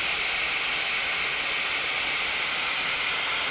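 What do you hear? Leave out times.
Steam traction engine standing in steam.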